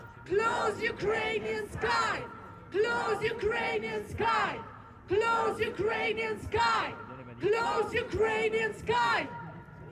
Place Jean Rey, Etterbeek, Belgique - Demonstration - speeches for Ukraine
Speeches at the end of the manifestation.
Reverberation from the buildings all around.
Tech Note : Ambeo Smart Headset binaural → iPhone, listen with headphones.